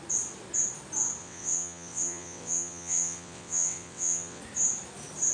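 A cricket chirping steadily: short, high-pitched chirps repeating about twice a second.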